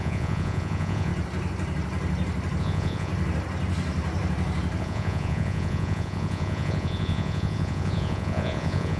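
A steady low mechanical rumble, like an engine running, with a fine rapid pulse and no change in pitch.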